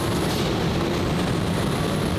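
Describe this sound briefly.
Twin-turbocharged Lamborghini Aventador SVJ V12 accelerating hard, heard from inside the cabin.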